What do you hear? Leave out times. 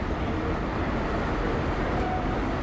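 Steady, loud rumbling rush aboard the steamship S.S. Badger as it manoeuvres near the dock, its propellers churning the water below, mixed with wind on the microphone.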